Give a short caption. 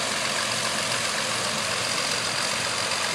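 A John Deere combine and the tractor pulling a grain cart beside it running steadily, their diesel engines and harvesting machinery giving an even, unbroken hum.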